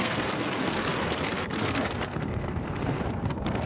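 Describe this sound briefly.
Wind blowing hard across the microphone.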